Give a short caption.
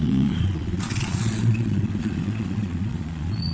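Motorcycle engine running steadily while riding, heard from the rider's seat.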